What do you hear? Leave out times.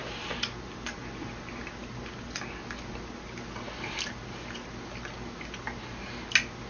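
Close-up chewing and wet mouth noises of a man eating saucy steak and baked beans, with irregular sharp smacks and clicks between quieter stretches.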